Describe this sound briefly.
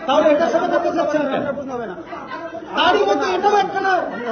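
Speech only: a man talking into microphones.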